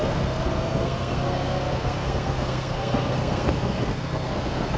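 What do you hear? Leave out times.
ATV engine running steadily while driving.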